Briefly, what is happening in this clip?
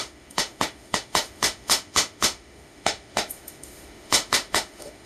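Flint knapping with an antler punch.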